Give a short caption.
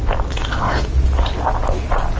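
Close-miked eating sounds: wet chewing and slurping of a mouthful of masala Maggi instant noodles.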